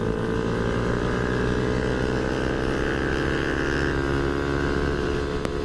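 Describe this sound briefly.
Motorcycle engine heard from the rider's seat while riding, over wind rush.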